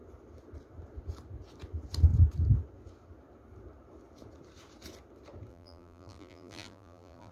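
Hands handling a Blu-ray digipak and disc: scattered light clicks and rustles of cardboard and plastic, with a couple of soft low thumps about two seconds in, the loudest part.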